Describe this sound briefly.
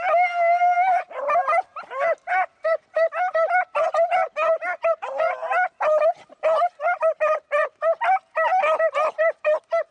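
Pack of beagles baying as they run a rabbit's scent trail.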